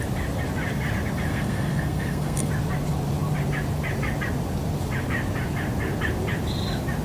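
Birds calling: runs of short, quickly repeated calls, then a brief high whistle and a few louder, sharper calls near the end.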